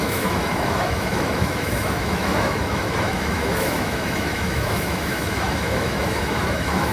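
Container freight train's flat wagons running past at close range over a level crossing, a steady continuous sound of wheels on the rails.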